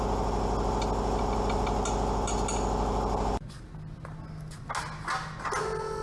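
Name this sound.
air ratchet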